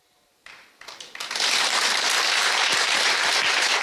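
Audience applauding, starting about a second in and continuing steadily.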